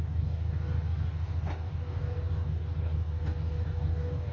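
Honda B16A four-cylinder engine idling through a header and DC Sports exhaust, a steady low rumble with an even pulse. A single sharp knock comes about one and a half seconds in.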